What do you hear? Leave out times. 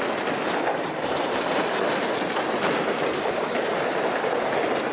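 Ground firework fountains spraying sparks, giving a loud, continuous hissing crackle.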